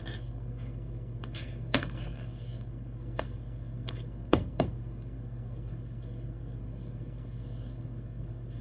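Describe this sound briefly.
Small objects being handled and set down.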